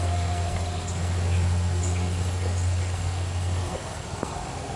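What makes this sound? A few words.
birds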